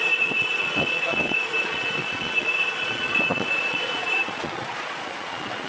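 Busy street-food stall ambience: background chatter and scattered clinks and knocks of plates, with a steady high tone sounding for about the first four and a half seconds.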